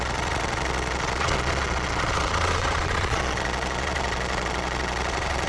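Small motor of a miniature model tractor running with a steady hum. About a second in there is a click, and the sound turns louder and harsher for about two seconds, then drops back to the steady hum.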